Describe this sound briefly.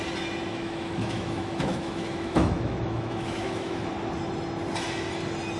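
Foundry floor with a steady machine hum and scattered clanks and knocks of metal molding boxes being handled and joined together.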